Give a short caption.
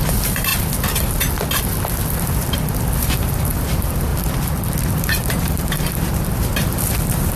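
Metal hotteok press and turner clicking and scraping against a flat-top griddle at irregular intervals.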